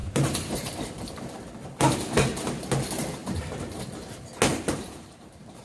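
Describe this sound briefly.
Boxing gloves punching hanging heavy bags: quick combinations of sharp thuds in irregular flurries.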